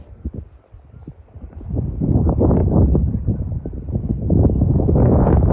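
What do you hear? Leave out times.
Footsteps and rustling through dry grass and brush close to the microphone.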